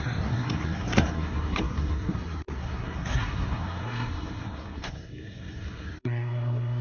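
Low noise of a car and parking garage picked up by a handheld phone, with a few sharp knocks from the phone being handled. About six and a half seconds in it cuts to a steady low hum.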